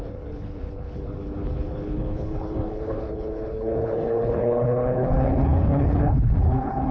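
Honda CB650R inline-four motorcycle engine accelerating, its pitch rising steadily through one gear. Near the end it breaks off briefly at an upshift, then climbs again from a lower pitch, over low wind rumble on the microphone.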